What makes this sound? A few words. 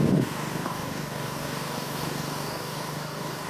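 engine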